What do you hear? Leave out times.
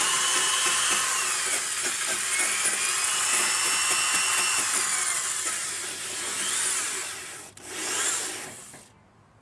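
A wire brush spun by a handheld power tool scrubbing corrosion out of the bearing bore of a Maytag Neptune washer's outer tub. It runs in several short bursts.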